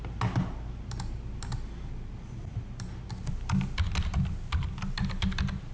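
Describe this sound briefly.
Computer keyboard typing as a password is re-entered: scattered key clicks.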